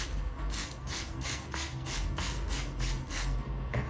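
Dry sphagnum moss being picked up and handled, a soft rustling and rubbing, with a sharp click about four seconds in.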